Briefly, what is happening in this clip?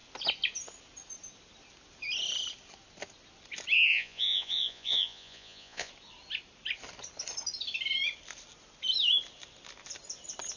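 Wild birds chirping and calling over and over: short high chirps, quick trills and whistled notes from several birds. A few sharp clicks sound in between.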